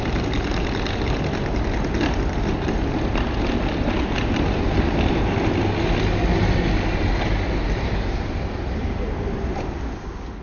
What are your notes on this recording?
sitting outside the entrance to Eurostar / TVG station, Lille. Listening to a busker and peoples luggage.